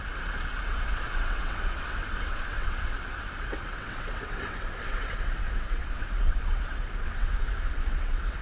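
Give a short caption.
Wind buffeting an action camera's microphone in uneven gusts, over a steady wash of small waves breaking on a rocky shore.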